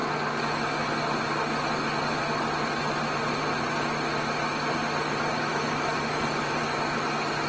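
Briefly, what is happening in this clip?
Metal lathe running steadily while a boring bar cuts the inside of a spinning brass bushing: an even machine hum with a constant low drone and cutting hiss, no change in pace.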